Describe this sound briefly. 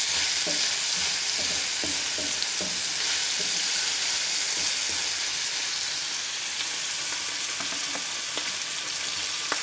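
Shrimp and onion sizzling in hot oil in a small nonstick frying pan, a steady hiss, with scattered light taps and scrapes of a wooden spatula stirring them.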